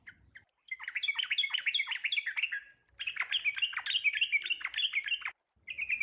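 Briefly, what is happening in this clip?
Yellow-vented bulbul (trucuk) singing.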